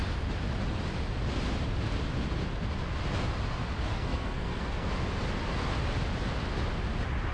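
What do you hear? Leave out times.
Steady wind noise buffeting a car-mounted GoPro action camera's microphone, over the low rumble of tyres and road noise from the moving car.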